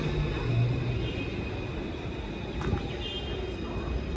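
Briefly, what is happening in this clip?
City street ambience: a steady low rumble of traffic with people's voices in the background.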